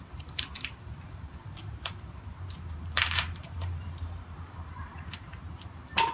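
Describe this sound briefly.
Scissors snipping and duct tape being cut and peeled apart by hand.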